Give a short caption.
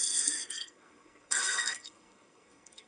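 Fermented apple juice poured from a plastic measuring jug into the neck of a large glass carboy, in separate pours with pauses between.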